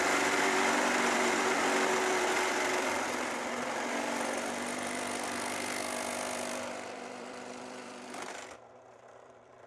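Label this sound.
drill press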